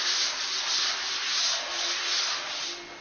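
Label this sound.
chalkboard eraser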